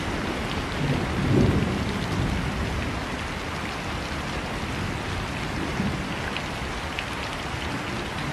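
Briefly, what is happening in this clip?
Heavy rain falling on a city street, a steady hiss, with several louder low rumbling swells.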